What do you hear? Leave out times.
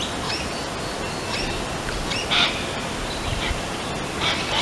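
Several birds chirping and calling faintly over steady outdoor background noise.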